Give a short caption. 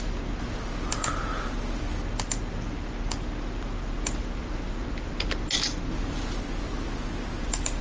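Computer keyboard typing.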